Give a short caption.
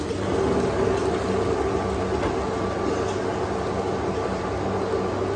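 A machine's steady hum.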